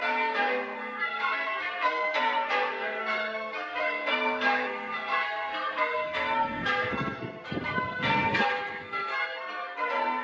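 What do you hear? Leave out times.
Ring of six church bells, tenor about 8¾ cwt tuned to G, rung full-circle in changes: a continuous, evenly spaced stream of strikes with the pitches following each other in shifting order.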